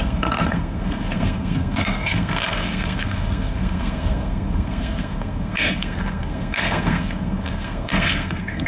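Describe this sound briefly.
Scattered small clicks and taps of hand tools and smartphone parts being handled on a workbench.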